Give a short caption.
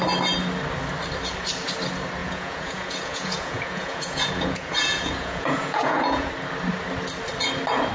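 Scattered clinks and knocks of a steel knife and small fish being handled and set down on a plastic cutting board during fish cleaning.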